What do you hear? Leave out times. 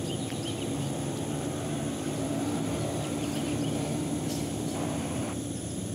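Field insects keep up a steady high-pitched drone.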